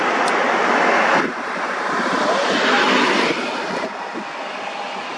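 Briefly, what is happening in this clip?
Road traffic noise, with a heavy container truck's engine and tyres passing close.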